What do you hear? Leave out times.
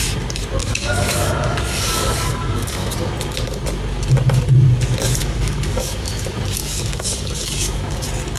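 Sheet of origami paper being handled, folded and creased.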